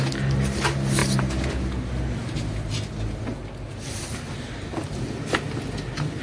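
Footsteps on stone stairs: scattered light scuffs and taps as people climb the steps, about one every second. A low steady hum underneath fades out about two seconds in.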